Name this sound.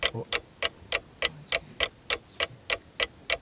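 clock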